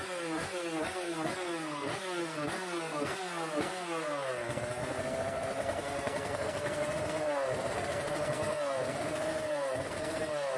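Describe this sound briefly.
Race-tuned Yamaha RX-King two-stroke single, bored to 140 cc, revved hard by hand on a stand.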